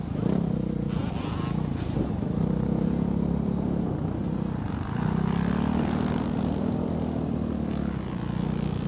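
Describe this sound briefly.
Motocross dirt bike engine heard close up from an onboard camera while racing.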